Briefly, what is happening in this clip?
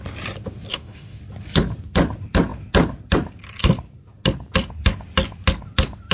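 Hammer blows while fixing a steel threaded nipple into a black HDPE pipe: a few single knocks.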